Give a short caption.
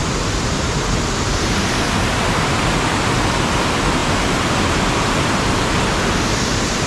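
Waterfall and river rapids rushing steadily below.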